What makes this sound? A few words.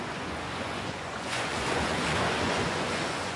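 ocean waves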